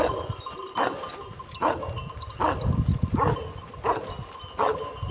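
A Kangal shepherd dog barking over and over at an even pace, a little more than once a second, with a bell ringing steadily underneath.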